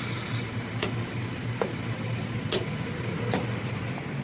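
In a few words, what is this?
ticking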